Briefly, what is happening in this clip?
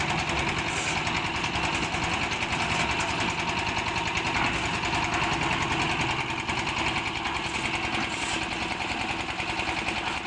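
A small engine running steadily with a fast, even pulse, as on a one-bag concrete mixer's drive.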